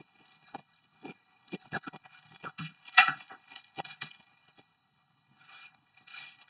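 A cluster of sharp knocks and clatters about two and a half seconds in as the loaf tin and the ruler are moved and set down on the worktop. Near the end, two or three short scratching strokes of a pencil drawing along the ruler on baking parchment.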